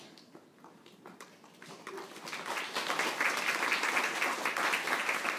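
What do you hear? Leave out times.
An audience of schoolchildren clapping.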